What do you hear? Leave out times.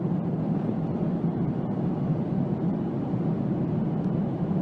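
Jet airliner cabin noise in cruise: the steady, deep rush of engine and airflow noise heard from a passenger seat, even throughout with no changes.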